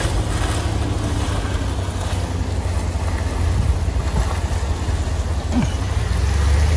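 Steady rushing noise of a flooded creek's fast brown water mixed with wind on the microphone, heard through an open vehicle window. About six and a half seconds in, the vehicle's low engine and road rumble grows louder as it drives on.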